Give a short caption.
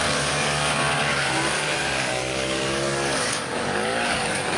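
Old air-cooled snowmobile engine running under load while towing another sled on a rope, growing louder as it approaches. Its pitch wavers.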